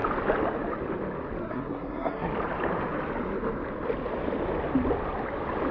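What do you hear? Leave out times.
Seawater sloshing and lapping around a speckled trout held in the water by hand to revive it before release.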